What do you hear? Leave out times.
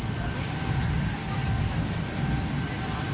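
Steady low rumble of a jet airliner's passenger cabin in flight: engine and airflow noise, with a faint on-and-off tone above it.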